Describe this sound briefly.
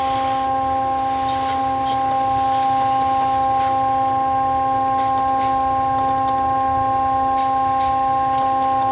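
Montreal Tower tram (inclined funicular cabin) climbing: a steady whine of several pitches held constant over a low rumble.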